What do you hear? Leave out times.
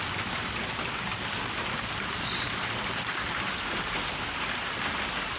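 Steady rain falling on a tin roof and on inflated rubber balloons, with scattered sharper drop taps standing out from the even patter.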